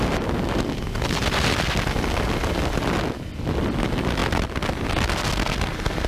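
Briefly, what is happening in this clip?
Heavy wind buffeting on a bike-mounted action camera's microphone over a KTM 690 SMC's single-cylinder engine at racing speed.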